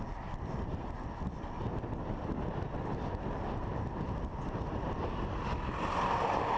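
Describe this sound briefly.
Wind buffeting a bicycle handlebar-mounted GoPro Hero 3 action camera's microphone while riding, mixed with tyre and road noise: a steady, loud rushing noise.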